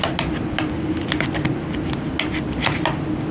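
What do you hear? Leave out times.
Shiny iridescent origami paper crinkling and crackling as fingers press and shape its folds, with irregular sharp crackles throughout. A faint steady hum runs underneath.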